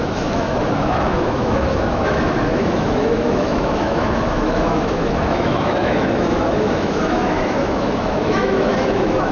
St Petersburg, Russia, Hermitage - The State Hermitage Museum
Waiting for entrance ticket
August 2011